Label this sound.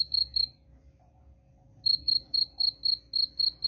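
cricket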